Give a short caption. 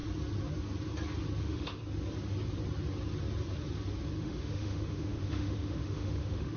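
Eggs, mushrooms and meat patties sizzling on a steel flat-top griddle, with the occasional sharp click of a metal spatula scraping and tapping the griddle. A steady low hum runs underneath.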